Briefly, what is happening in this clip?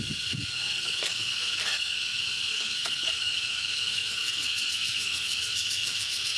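Steady chorus of insects, a continuous high-pitched buzzing drone.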